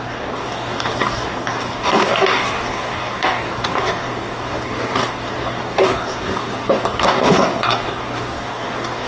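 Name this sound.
socket wrench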